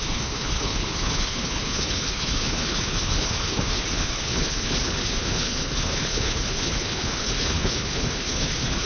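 Waterfall's steady rush of falling water pouring into its white-water plunge pool.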